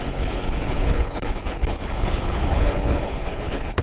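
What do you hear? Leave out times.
Motorcycle riding at speed: wind rushing over the microphone over the engine's low running.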